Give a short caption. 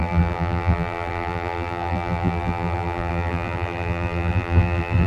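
Boeing 737 MAX's CFM LEAP-1B turbofan engines whining steadily at taxi power.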